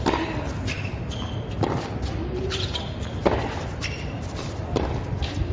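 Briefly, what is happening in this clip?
Tennis ball struck back and forth in a baseline rally.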